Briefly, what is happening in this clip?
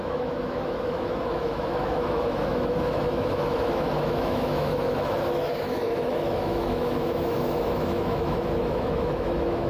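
LNER InterCity 225 electric train of Mark 4 coaches running slowly into the platform alongside, giving a steady hum with several held tones.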